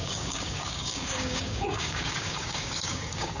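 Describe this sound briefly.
Close-up chewing of a person eating noodles with raw leaves and cucumber: soft wet mouth sounds with several sharp crunchy clicks spread through.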